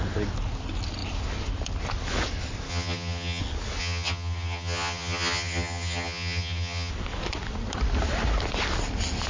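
Wind rumbling on the camera microphone, with a few sharp clicks and taps from handling of the gear. The loudest click comes about seven and a half seconds in.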